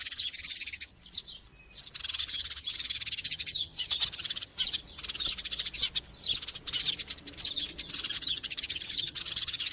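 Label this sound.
house sparrow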